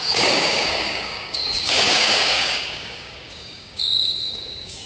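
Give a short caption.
Badminton rackets striking a shuttlecock in a rally.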